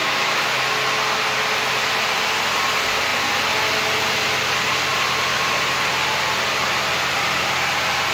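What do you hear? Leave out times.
Floor air mover (blower fan) running steadily: an even rush of air with a faint steady hum underneath, blowing across a freshly finished wood floor to dry it.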